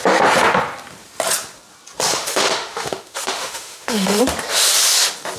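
IKEA particleboard shelf panels being handled on flattened cardboard packaging: sliding and scraping, a few sharp knocks, and rustling cardboard, with a steady scraping hiss about four and a half seconds in.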